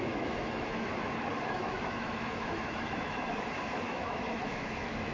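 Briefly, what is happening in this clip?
Freight wagons rolling past at close range: a steady, loud rush of steel wheels on rail, with a faint high-pitched wheel squeal running through it.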